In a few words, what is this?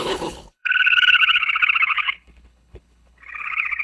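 horse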